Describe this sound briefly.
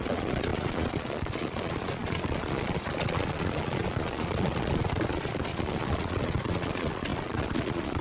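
Heavy hail pelting down on a tarp overhead and on the ground, a dense, steady patter of countless small, sharp impacts.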